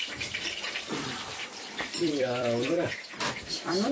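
Meat sizzling faintly on a griddle over a portable gas stove, with a few light clicks. A short voiced sound from a person past the middle.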